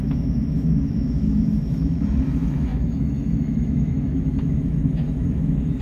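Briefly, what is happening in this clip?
Steady low rumble in the passenger cabin of a KTX high-speed train as it pulls slowly into the station and comes to a stop.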